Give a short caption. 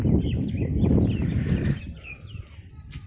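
Small birds chirping repeatedly, with short falling calls, over a steady high hiss.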